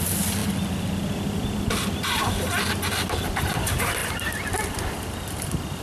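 Liquid-filled rubber balloon squeezed and kneaded by hand overhead, giving a quick run of rubber squeaks and crackles between about one and a half and four and a half seconds in as it gives way and leaks its contents.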